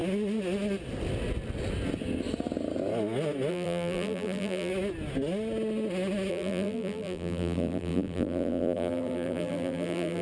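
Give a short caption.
A two-stroke motocross bike engine under hard throttle on a dirt track. Its pitch climbs in repeated surges through the gears and drops back on each shift or lift of the throttle.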